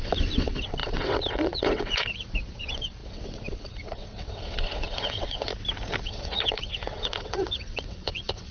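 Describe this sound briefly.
Newly hatched chicks peeping: many short, high cheeps throughout.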